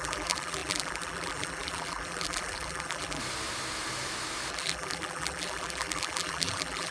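Electric pedestal fan running, a steady, even hiss with a faint low hum beneath it.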